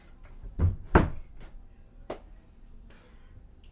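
Two loud thumps close together about a second in, then a sharper knock about a second later and a smaller one near the end.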